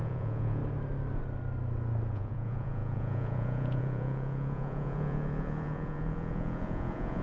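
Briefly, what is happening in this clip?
Yamaha MT25 motorcycle's 250 cc parallel-twin four-stroke engine running under way, its note drifting gently up and down with the throttle, over a steady rush of road and wind noise.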